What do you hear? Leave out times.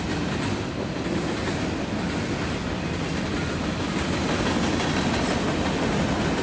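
A freight train's cars, autoracks among them, rolling past close by: a steady rumble of steel wheels on rail with a rapid, uneven clicking over the track.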